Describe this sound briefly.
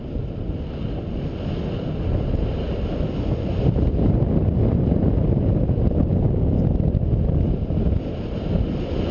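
Airflow buffeting the microphone of a paraglider pilot's camera in flight: a continuous low rumble that swells and eases.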